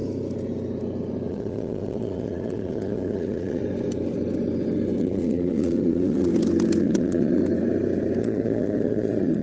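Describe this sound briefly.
Simulated engine rumble from an ESS-Dual+ engine sound simulator on an RC rock crawler, a continuous engine note whose pitch rises and falls slowly. Faint crackles and scrapes from the truck's tyres on rock and dry twigs run underneath.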